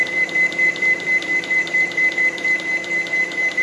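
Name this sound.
microwave oven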